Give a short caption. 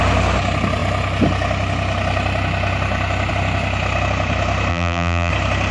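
Tractor engine idling steadily with a regular low chug. Its upper tone changes abruptly a few times.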